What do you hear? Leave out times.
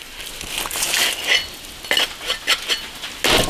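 Metal blade scraping the scales off a large bighead carp in quick repeated strokes.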